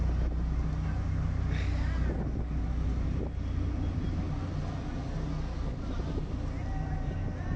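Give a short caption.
Steady low drone of a passenger ferry's engines heard from the open deck, with wind on the microphone.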